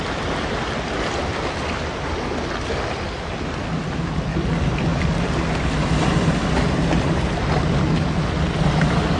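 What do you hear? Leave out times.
Wind and water on the shore.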